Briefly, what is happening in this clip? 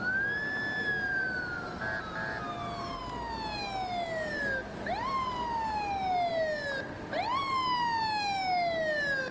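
Emergency vehicle sirens.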